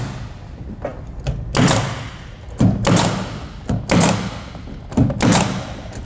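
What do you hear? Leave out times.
Pneumatic cap nailer driving plastic button-cap nails through thick roofing felt underlayment into plywood.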